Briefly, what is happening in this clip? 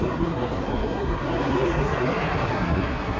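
Wind buffeting the microphone.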